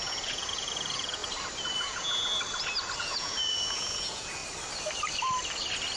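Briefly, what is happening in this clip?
Birds chirping, with short whistles and quick falling chirps, over a steady chorus of insects trilling in short repeated pulses.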